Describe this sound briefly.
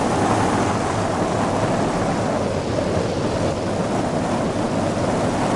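Wind rushing over the microphone of a hang glider in flight.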